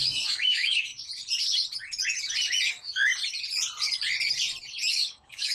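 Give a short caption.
Many aviary parrots chirping and chattering without a break, in busy high-pitched calls with short rising notes and occasional squawks.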